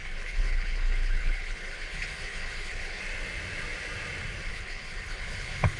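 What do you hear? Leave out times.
Kymco Like 125 scooter on the move on a wet road: steady road and wind noise over a low rumble.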